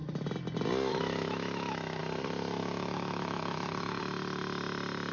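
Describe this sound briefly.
Two-stroke engine of a Kawasaki Ninja-based drag bike held at high revs.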